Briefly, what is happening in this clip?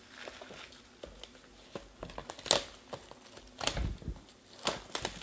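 Plastic shrink wrap crinkling and tearing as it is pulled off a sealed trading-card box, with scattered sharp clicks and knocks of cardboard boxes being handled.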